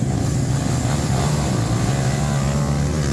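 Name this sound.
motorcycle engine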